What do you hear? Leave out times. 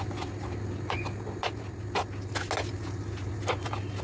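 Kitchen knife dicing peeled tomatoes on a plastic cutting board.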